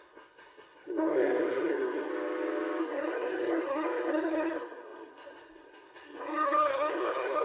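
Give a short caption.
Southern Railway 4501's Central of Georgia six-chime steam whistle blowing a series of long blasts with one short toot between them. Between blasts the rhythmic exhaust beats of the working steam locomotive can be heard.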